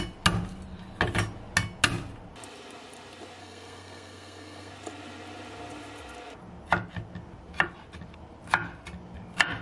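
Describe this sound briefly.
Chinese cleaver chopping garlic on a wooden cutting board.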